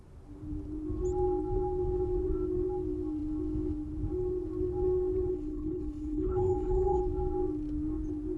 Portesham, Dorset, UK - Singinggate
Recording of wind blowing through open ends of steel tubes in farm gate. SDRLP project funded by The Heritage Lottery Fund